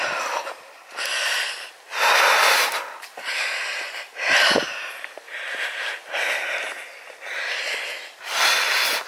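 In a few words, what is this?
breathing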